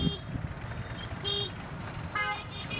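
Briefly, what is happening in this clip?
Steady rumble of a motorbike-drawn tuk tuk riding through street traffic.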